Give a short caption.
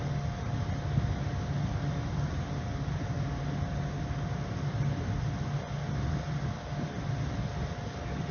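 Car ferry's engines running steadily under way: a low drone with a thin, steady higher tone above it, over an even rush of noise from the wake and the air.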